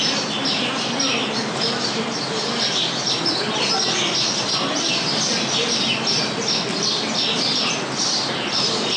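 Small birds chirping continuously, a dense run of short high chirps.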